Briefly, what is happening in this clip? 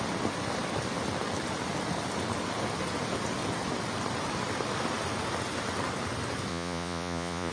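Steady rushing noise of a muddy river in flood, mixed with heavy rain.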